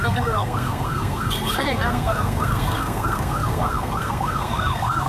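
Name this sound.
siren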